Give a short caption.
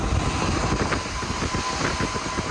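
Alstom NS-16 rubber-tyred metro train running between stations, heard inside the passenger car: a continuous rush of running noise with scattered knocks.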